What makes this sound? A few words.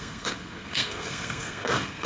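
sticker peeling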